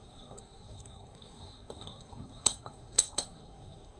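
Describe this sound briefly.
Scattered light clinks and taps as a small clear cup of paint and other craft items are handled and set down on a hard work surface. There are about eight separate knocks.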